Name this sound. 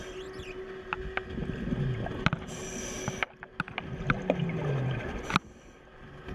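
scuba regulator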